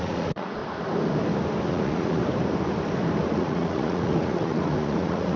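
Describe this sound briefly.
Shallow creek water rushing over rock ledges in small cascades, a steady rush.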